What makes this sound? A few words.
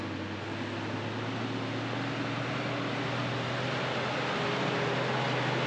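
SUV engine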